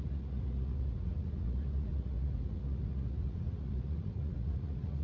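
Steady low rumble of a jet airliner's cabin on descent for landing: engine and airflow noise heard from a window seat, unbroken.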